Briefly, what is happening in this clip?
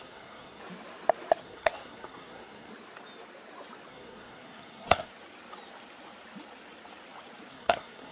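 Heavy cleaver chopping raw chicken and other ingredients on a thick round wooden chopping board.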